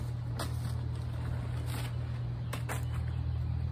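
Crumpled packing paper rustling and crinkling in a few short bursts as it is pulled out of a cardboard box, over a steady low motor-like hum.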